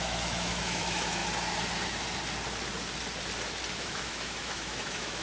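Steady rain falling, an even hiss of drops. A faint low hum fades out about two seconds in.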